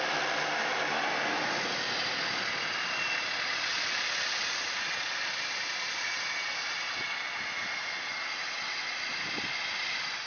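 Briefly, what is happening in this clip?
Saab 2000's Allison AE2100A turboprop engines running at ground idle with a steady propeller drone.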